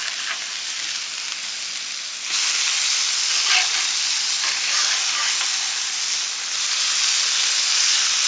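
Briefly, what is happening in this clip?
Onions, mushrooms, squash and steak frying on the hot steel plate of a Blackstone Adventure Ready griddle.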